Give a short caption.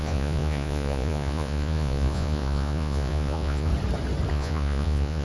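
Steady rain falling on a swimming pool and the wet paving around it, a dense patter of small drops over a steady low rumble.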